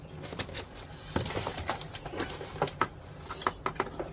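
Cardboard box being handled and opened at its bottom: a scatter of irregular cardboard taps, knocks and rustles, the sharpest knock about one and a half seconds in.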